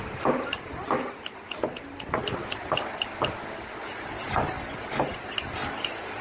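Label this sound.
wooden knocking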